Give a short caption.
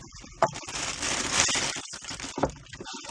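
A thin plastic carrier bag rustling and crinkling as lidded takeout containers are lifted out and set down on a wooden table, with a few sharp knocks as they touch down.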